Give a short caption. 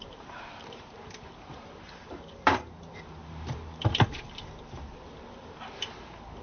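Burning kindling stacks knocked over with a metal poker and logs put into a wood-fired pizza oven: clattering knocks of wood and metal on the oven floor.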